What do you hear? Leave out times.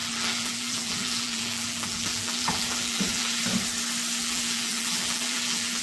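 Shredded pork frying in a nonstick pan with a steady sizzle. A wooden spatula stirs and turns it, scraping and tapping the pan now and then. A steady low hum sits underneath.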